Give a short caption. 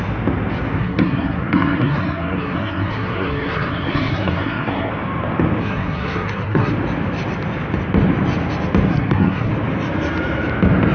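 Chalk writing on a blackboard: scratching strokes with sharp, irregular taps as the chalk strikes the board, over a steady room hum.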